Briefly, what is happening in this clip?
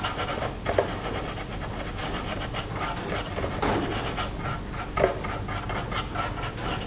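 Small paintbrush scrubbing gritty, sand-textured wall paint onto a wooden surface: faint, irregular rubbing strokes with a few light taps and clicks in between.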